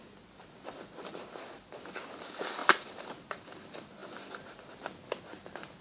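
A sheet of paper being creased and folded by hand: soft rustling and crinkling with small crisp ticks, the loudest rustle about two and a half seconds in.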